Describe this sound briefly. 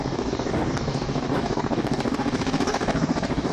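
Firefighting helicopter flying in and settling into a low hover over the water to take on water with its bucket. Its rotors beat rapidly and steadily.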